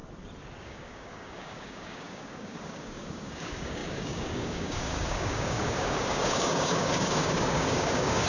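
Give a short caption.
Small waves breaking and washing up a sandy beach, with wind on the microphone.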